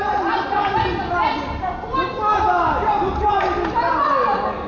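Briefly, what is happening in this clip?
Several people shouting over one another in a large, echoing hall.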